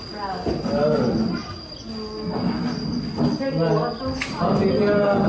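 A steady, high-pitched insect drone, one unbroken tone, running under people talking.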